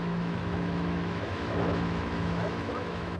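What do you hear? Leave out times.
Diesel locomotive engine running with a steady hum while pushing a snow spreader.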